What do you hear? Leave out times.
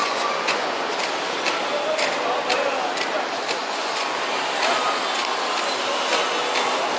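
City road traffic noise.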